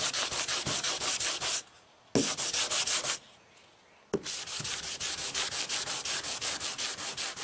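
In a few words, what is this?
sandpaper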